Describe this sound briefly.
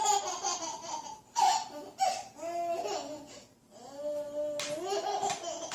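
A baby laughing, with high squeals and giggles coming in repeated bursts.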